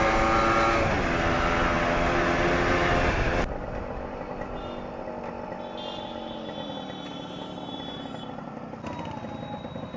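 Motorcycle engine rising steadily in pitch as the bike accelerates, with wind rushing over the microphone. About three seconds in, the sound drops suddenly to a quieter engine running lower and easing off in slow traffic.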